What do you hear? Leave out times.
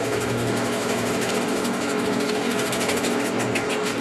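Lemon halves squeezed by hand over a plastic strainer.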